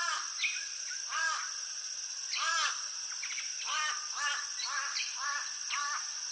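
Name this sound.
animal call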